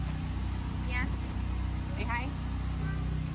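A steady low mechanical hum of a motor running, with two short snatches of voices over it, about a second in and again just after two seconds.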